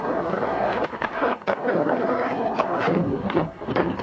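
Skateboard wheels rolling over rough asphalt, with several sharp clacks and knocks of the board, through an old camcorder microphone with wind noise.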